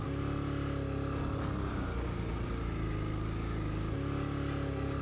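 Honda Transalp 650's V-twin engine running at fairly steady, raised revs as the bike is pushed through deep sand.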